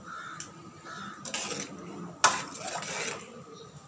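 Metal ladle stirring thick sambar in an aluminium pot, scraping and clinking against the metal, with one sharp clank about two seconds in.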